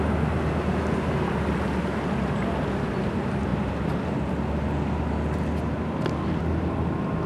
In Venice at the water side near the station in the vening - the sounds of boats and trains passing by
intternational soundscapes
ambiences and art environments